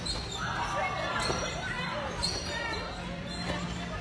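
Background voices of children in a trampoline park, with the thuds of a basketball bouncing and a steady low hum underneath.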